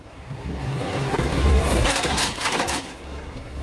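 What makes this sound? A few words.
punch press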